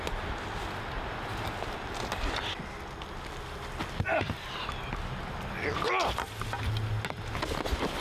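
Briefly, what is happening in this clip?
Axe chopping and splitting wooden logs.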